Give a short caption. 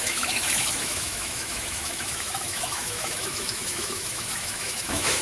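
Hot water being poured from a mug into an aluminium pot of braised mutton curry, running and splashing into the meat and spice mixture.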